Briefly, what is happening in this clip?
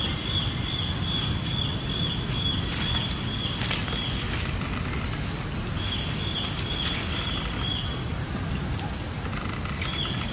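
Outdoor ambience: a steady high-pitched insect drone over a low rumble.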